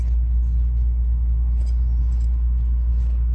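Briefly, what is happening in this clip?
Sewing scissors snipping through layered, stitched fabric in a series of short crisp cuts, trimming around an embroidered piece, over a steady low hum.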